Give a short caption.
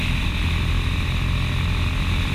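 Racing kart engine running at speed, heard loud and close from a camera mounted on the kart, its note shifting as the kart goes through the corners.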